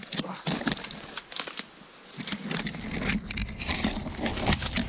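Dry brush and thorny twigs crackling, snapping and scraping against clothing and the camera as someone pushes through thorn bushes on foot. A low rumble joins about halfway through.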